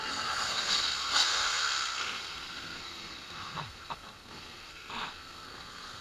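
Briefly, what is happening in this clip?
Off-road dirt bikes riding through a shallow river ford: engine noise mixed with splashing water, swelling and fading over and over as the bikes pass through.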